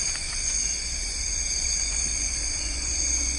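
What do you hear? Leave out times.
Steady chorus of night insects trilling in several high-pitched bands.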